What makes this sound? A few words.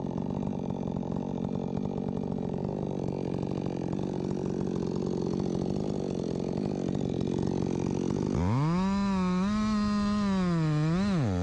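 chainsaw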